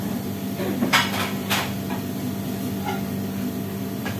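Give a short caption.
Dishes and cutlery clinking and knocking in a kitchen sink as they are washed by hand, in scattered clusters of clatter over a steady background hum.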